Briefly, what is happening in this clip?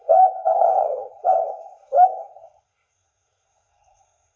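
Spotted dove cooing: four phrases of several quick repeated coo notes each, separated by short pauses.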